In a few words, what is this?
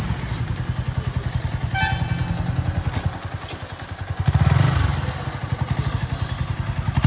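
motorcycle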